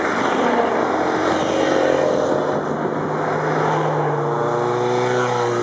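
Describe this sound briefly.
A stream of motorcycles riding past one after another, several engines overlapping, their notes shifting and falling in pitch as each goes by.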